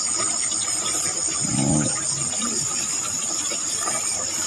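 Insects chirring steadily in the grass, a constant high-pitched drone. About two seconds in, a brief low vocal sound.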